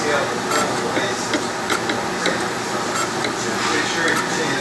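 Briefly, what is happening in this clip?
Thermo Microm HM 355S motorized microtome running, a steady mechanical hum with scattered light clicks.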